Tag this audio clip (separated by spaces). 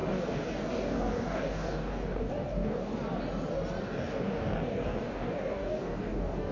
arrival international hall binaural indoor airplane field-recording ambience baggage journey plane trip airport passenger person terminal environment train transport ambient tourism aircraft speech record jet travel tourist traveler departure vacation